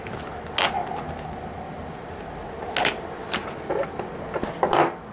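Plastic shrink-wrap on a DVD box set being slit and pried along the spine with a thin blade: a few sharp crackles and clicks of the film, the loudest near the end.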